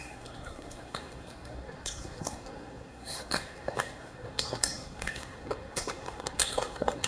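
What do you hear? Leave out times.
A person eating chicken curry and rice by hand.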